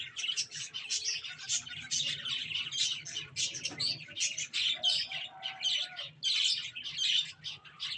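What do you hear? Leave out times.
A flock of zebra finches calling over one another: a dense, unbroken stream of short, high calls.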